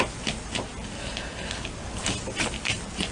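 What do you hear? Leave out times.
Wide paintbrush stroking a watered-down clear glue mixture onto a plastic sheet: faint, irregular brushing strokes, about ten of them.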